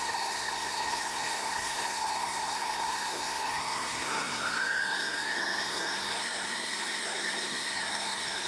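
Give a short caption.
KitchenAid stand mixer motor running steadily with its wire whisk whipping egg whites.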